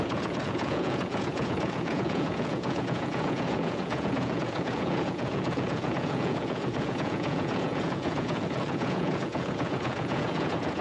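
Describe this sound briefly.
A small wheat threshing machine running steadily as wheat is fed into its hopper: a continuous, even mechanical rattle and clatter.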